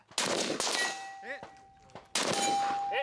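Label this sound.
gunshot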